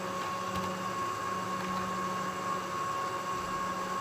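Steady whir and hum from an air-cooled PC testbed's fans, with a faint steady high tone running through it.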